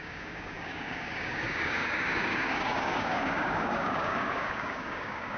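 A car passing on a nearby road: tyre and engine noise swells to a peak about two and a half to three and a half seconds in, then fades away.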